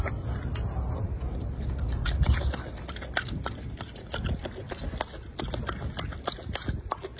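A golden snub-nosed monkey chewing grapes, its mouth making an irregular run of clicks and smacks several times a second.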